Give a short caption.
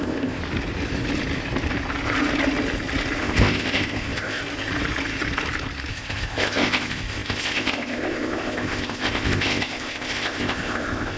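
Mountain bike descending rough dirt singletrack: rushing wind and tyre noise on dirt and loose rock, with frequent short rattles and knocks from the bike over bumps. A buzzing hum comes and goes.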